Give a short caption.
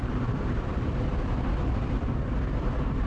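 Mazda MX-5 NB's four-cylinder engine running as the car drives, with steady tyre and road noise underneath.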